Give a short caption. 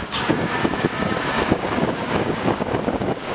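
DJI Phantom 3 Standard quadcopter's motors whirring through its takeoff, with heavy wind noise on the microphone.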